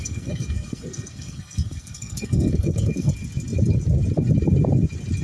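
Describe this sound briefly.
Wind gusting over the phone's microphone, a rumble that swells and drops.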